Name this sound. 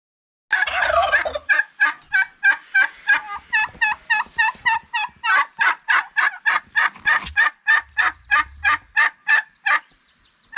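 turkey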